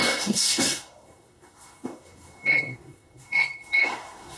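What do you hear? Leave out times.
CNY E900 embroidery machine's touchscreen beeping at each key press.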